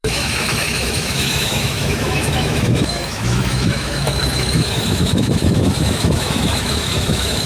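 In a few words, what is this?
vehicle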